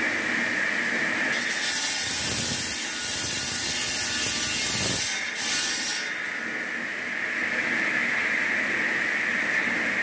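A large water-cooled circular-saw stone-cutting machine runs with a steady high whine while cutting blocks of volcanic stone. From about one and a half to six and a half seconds in, a harsher, hissing grind joins the whine, then it settles back to the steady whine.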